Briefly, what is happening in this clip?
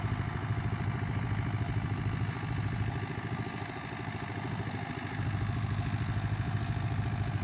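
Ford 5000 tractor engine running steadily, with a deep, even engine hum.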